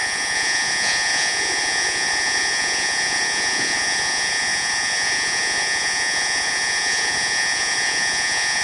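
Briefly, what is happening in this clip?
Steady hiss with several faint high steady tones, unchanging throughout.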